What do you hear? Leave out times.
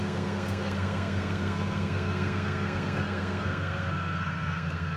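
Engines of heavy earth-moving equipment (wheel loader, bulldozer, dump trucks) running as a steady low drone, shifting in pitch a few times.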